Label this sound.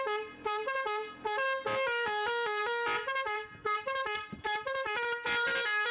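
telolet horn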